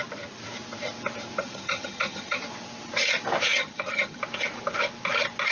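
A tool scraping and tapping over wax-coated mulberry paper on an art board, smoothing the cold wax, pressing the edges down and working out bubbles. The short scrapes come a few a second, with a denser, louder run about three seconds in.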